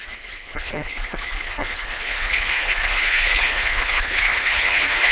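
Sledge sliding over packed snow while towed behind a car: a steady hissing, scraping rush that grows louder as it picks up speed.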